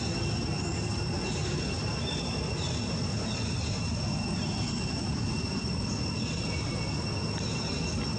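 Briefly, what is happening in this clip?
Steady high-pitched insect drone of two even tones, over a steady low rumble.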